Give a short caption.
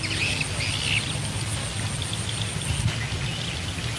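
Open-air ambience of steady background noise with small birds chirping.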